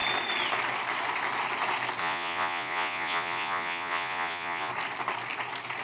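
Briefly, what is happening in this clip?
Audience applauding.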